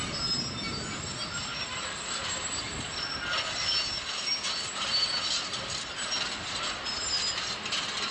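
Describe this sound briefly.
Doosan DX225LC crawler excavator working in stony ground.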